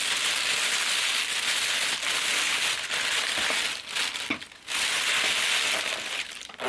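White plastic carrier bag crinkling and rustling as it is untied and pulled open by hand. There is a short pause about four seconds in, then more rustling that stops shortly before the end.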